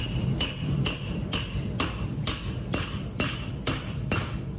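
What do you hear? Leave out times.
Power forging hammer striking a red-hot steel rotavator stub axle blank in its die.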